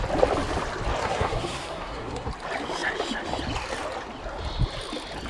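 Sea water lapping and splashing against shoreline rocks, with wind rumbling on the microphone.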